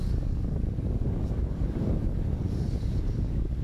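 Wind noise buffeting the microphone of a motorcycle at road speed, a steady, low-pitched din with no breaks. The 2001 Yamaha FZ1's carbureted 20-valve inline-four engine runs beneath it.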